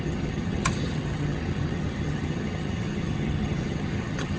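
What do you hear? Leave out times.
Steady low electrical hum of room and machine noise, with a few isolated sharp clicks from mouse and keyboard use.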